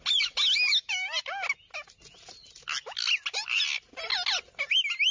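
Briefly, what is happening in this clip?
A group of rose-ringed (Indian ringneck) parakeets squawking and chattering: a dense run of short, loud calls that bend up and down in pitch.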